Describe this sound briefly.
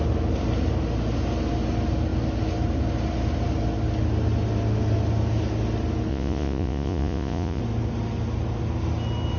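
Claas Tucano combine harvester running under load while cutting and threshing rapeseed: a steady engine and machinery drone with a strong low hum.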